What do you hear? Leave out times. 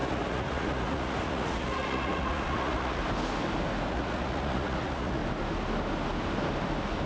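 Steady, loud rushing noise, heaviest in the low end, like air buffeting a handheld camera's microphone.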